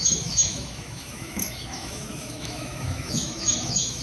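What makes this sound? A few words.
sparrow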